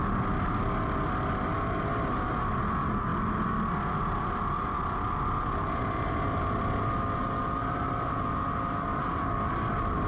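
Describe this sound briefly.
305 sprint car's small-block V8 running hard under load, heard from the cockpit. Its loud, steady note wavers slightly in pitch.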